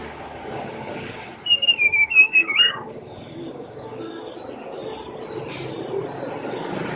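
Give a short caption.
Brown-chested jungle flycatcher singing.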